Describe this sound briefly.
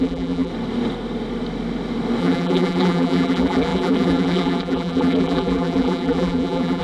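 Piper Super Cub's engine and propeller droning steadily inside the cockpit, with rushing air over it, while the plane descends in a steep spiral.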